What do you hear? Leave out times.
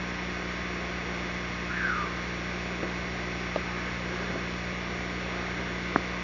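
Steady electrical hum and hiss from an old camcorder recording, with a few faint clicks.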